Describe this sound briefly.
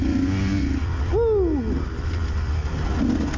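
Dirt bike engine at race pace, revving up and dropping back in repeated surges as the throttle is worked through the trail, with a few sharper climbs in pitch. A steady low rumble of wind lies on the on-board camera's microphone.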